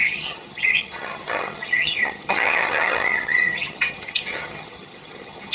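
Budgerigar chirping and warbling in short, gliding phrases, with a louder, scratchy run of warble about halfway through and a few sharp clicks near the end.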